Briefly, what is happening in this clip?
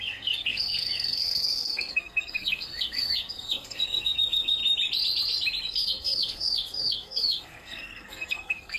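Canaries singing: long rolling trills and fast runs of repeated chirps.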